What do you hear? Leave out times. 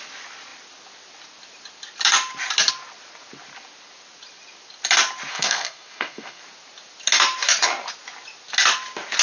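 Hand stapler driving staples along the edge of a sheet of upholstery material.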